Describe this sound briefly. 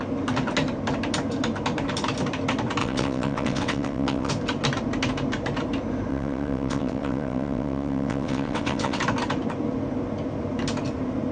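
Typing on a computer keyboard.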